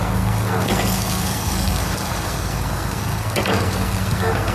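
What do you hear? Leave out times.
Sauce-glazed chicken drumsticks sizzling over the coals of a Weber charcoal kettle grill. Metal tongs click and clack against the grate as the pieces are turned.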